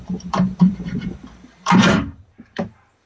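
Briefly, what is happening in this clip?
Clicks, knocks and rustling from hands working a rubber water hose onto the fitting of a Mercury Thunderbolt 500 outboard's powerhead.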